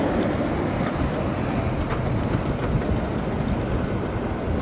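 Ride-on miniature railway train rolling past: a steady rumble of its wheels on the track, with scattered light clicks.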